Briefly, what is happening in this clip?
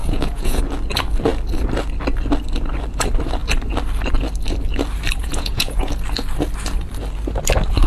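Close-miked biting and chewing of a crispy pan-fried dumpling: a steady run of crunches from the fried crust.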